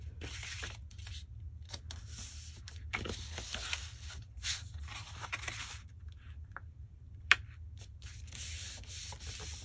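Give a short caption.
Paper being handled by hand on a cutting mat: rustling, rubbing and sliding as sheets are folded, pressed and moved.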